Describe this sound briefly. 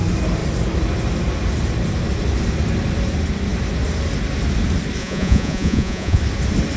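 Steady outdoor background noise: a low rumble with hiss over it, rising and falling in strength.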